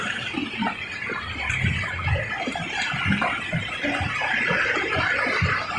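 Shallow seawater washing steadily over a concrete ramp and rocks, a constant hissing wash of small waves.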